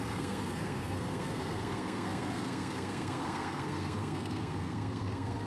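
Dirt-track modified race cars running on the track, their engines a steady loud drone.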